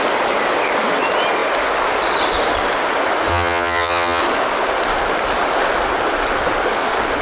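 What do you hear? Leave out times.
Shallow river flowing over a stony bed, a steady, even rush of water. Faint, scattered bird chirps sound above it.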